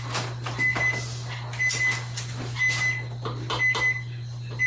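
A kitchen appliance timer beeping, one short high beep about once a second, signalling that the cookies' baking time is up. A few light clicks and knocks of pans being handled come in between.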